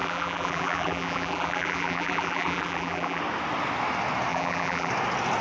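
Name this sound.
traffic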